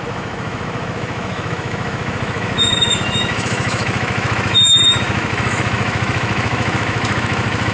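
KTM RC sport motorcycle's single-cylinder engine running as the bike rides up and stops, then idling with a steady fast pulse. Two short high-pitched squeaks come about three and five seconds in.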